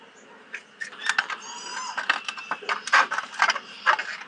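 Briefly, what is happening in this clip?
Sharp clicks and light taps of hands handling an old PC speaker's plastic housing and perforated metal grille, with tweezers working at the grille's edge.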